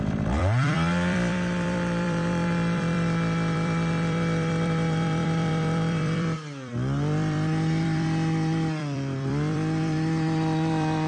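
Mitsubishi TL231 brush cutter's 23 cc two-stroke engine starting and revving up to a high steady speed within about a second and a half. It is held at high throttle with two brief dips in revs, about six and a half and nine seconds in.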